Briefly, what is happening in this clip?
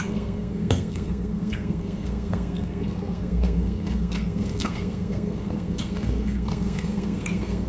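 Metal fork and spoon clinking and scraping against a glass bowl of ramen noodles in scattered short clicks, over a steady low hum.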